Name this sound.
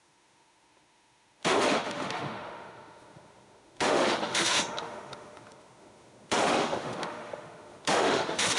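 shotgun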